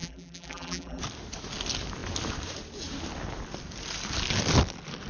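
Rustling and crackling handling noise from clothing and a moving camera, with scattered clicks and crunches, growing louder near the end. A man's voice starts just before the end.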